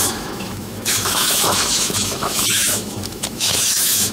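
Paper pages of a paperback coloring book turned by hand: several soft rustles and slides of paper, with a brief tick about two and a half seconds in.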